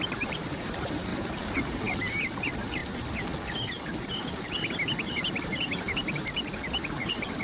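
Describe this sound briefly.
Waterfall rushing steadily, with a chorus of birds calling over it in quick runs of short chirps.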